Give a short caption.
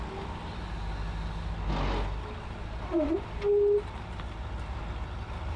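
Ford wrecker's engine idling with a steady low rumble.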